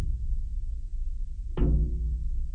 Alausai, Lithuania, heavy rain drops
Geophone on a metalic fragment of window in abandoned building. Rain drops falling...
Utenos apskritis, Lietuva